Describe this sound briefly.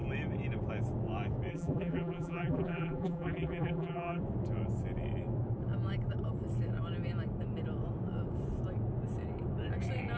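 Steady road and engine noise inside the cabin of a moving car, a constant low hum, with people talking over it.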